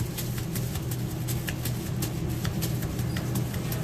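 Steady low hum of commercial kitchen machinery, with a few faint taps and paper rustles as gloved hands press a raw beef patty flat on deli paper.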